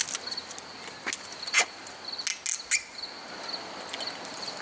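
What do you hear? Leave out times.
Crickets chirping in a steady high trill.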